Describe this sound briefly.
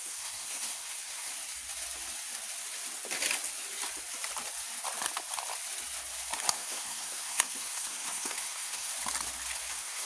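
Die-cast toy cars and their plastic blister packaging being handled: scattered light clicks and crinkles over a steady hiss.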